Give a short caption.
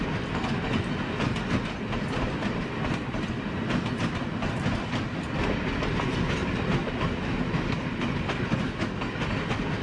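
A train running along the track: a steady, even rumble with no breaks.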